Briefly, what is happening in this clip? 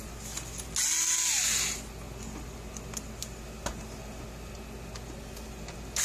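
A small handheld power tool cleaning arcing off a fence charger's terminal bolt runs in three short bursts, each winding down with a falling whine as the motor coasts to a stop.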